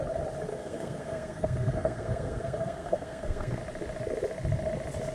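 Muffled underwater noise: a steady droning hum with a fast fine flutter, over low irregular rumbling of water moving around the microphone.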